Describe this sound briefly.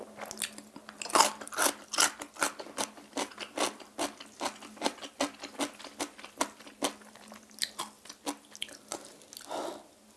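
Close-miked eating of black-bean-sauce jjajang noodles: rapid wet chewing and mouth clicks.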